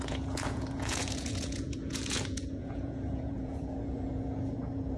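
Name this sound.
plastic bag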